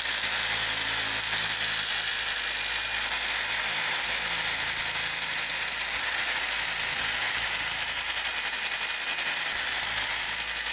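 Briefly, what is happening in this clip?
High-speed power drill running steadily, its bit grinding grooves and holes into a urethane skateboard wheel.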